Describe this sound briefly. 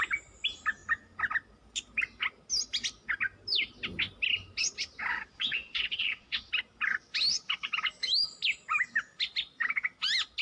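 Stripe-throated bulbuls singing: a fast, nearly continuous stream of short, quick chirping and warbling notes.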